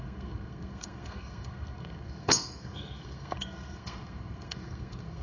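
Lovebirds feeding in a plastic bowl of soft food: scattered small clicks and taps of beaks against the bowl and food, with one sharp, ringing clink about two and a half seconds in.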